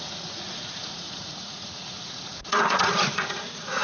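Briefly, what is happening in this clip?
Beef frying in a large degh, a steady sizzling hiss.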